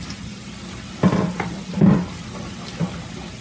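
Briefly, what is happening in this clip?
A steaming pot of sauce simmering quietly on the stove, with a few sharp clanks of cookware.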